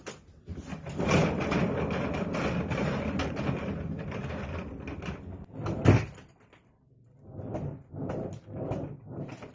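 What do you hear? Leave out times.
American Tourister Kamiliant hard-shell suitcase rolling on its single 360° spinner wheels across a tiled floor, a continuous rumble in long stretches with a short stop, and a few sharp knocks as it is pushed and turned.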